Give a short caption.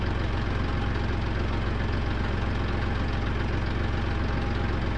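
Kubota tractor's diesel engine idling steadily, heard close up from the machine itself.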